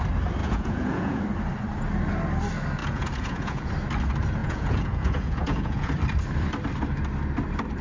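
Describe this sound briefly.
Garbage truck's engine revving hard and fast to drive the hydraulic side-loader arm as it lifts and tips wheeled carts into the hopper, one after another. Several sharp bangs and air hisses break through the engine sound.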